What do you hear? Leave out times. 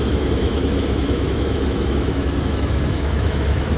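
Helicopter in flight, heard from inside the cabin: a loud, steady rumble of engine and rotor noise with no let-up.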